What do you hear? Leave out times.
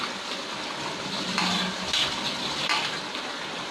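Metal spoon scraping and clinking repeatedly against a bowl as leftover koftas are scraped into a pot of curry, over the steady hiss of the masala simmering.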